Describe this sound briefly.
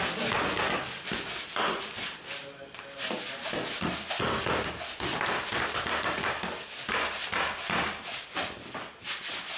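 Bread dough being worked by hand: quick, irregular knocks, slaps and rubbing with no steady rhythm.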